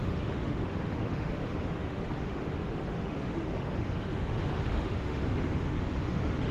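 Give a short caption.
Rough Black Sea surf in a storm, breaking and washing over shoreline rocks in a steady rush, with wind buffeting the microphone.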